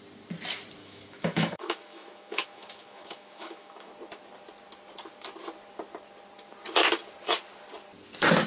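Handling of paper and adhesive tape strips on a cutting mat: short rustles and crinkles as strips are lifted, peeled and pressed onto card, loudest about 6.7 and 8 seconds in.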